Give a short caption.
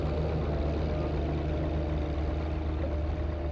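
Antique farm tractor engines running under load while pulling plows.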